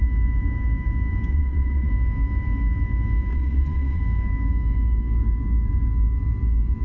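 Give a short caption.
Airliner engine and airflow noise heard inside the passenger cabin during the climb after takeoff: a loud, steady low rumble with a steady high whine over it.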